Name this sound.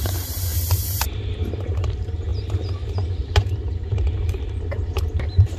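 cooking pan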